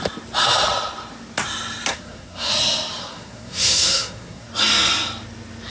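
A woman breathing hard in shaky sighs, about five breaths a second or so apart, as she calms down from the fright of killing a spider she is phobic of. A few small clicks sound in the first half.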